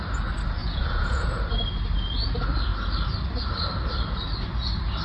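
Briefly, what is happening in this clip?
Several wild birds chirping and calling: many quick high chirps and a repeated note, over a steady low background rumble.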